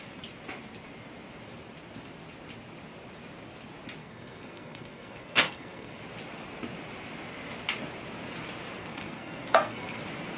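Wood fire crackling in an open hearth, with scattered small pops. A sharp knock sounds about halfway through, and another near the end as a knife strikes a wooden cutting board.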